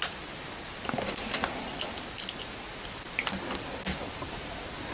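Pocket-knife blade prying into the top of a vintage action figure's hard styrene leg to split it open around a broken T-bar: faint scattered clicks of blade on plastic, with one sharp, louder click about four seconds in.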